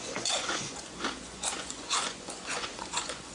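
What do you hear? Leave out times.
A person chewing and biting fried chicken close to the microphone: faint, irregular crisp crunches and wet mouth sounds.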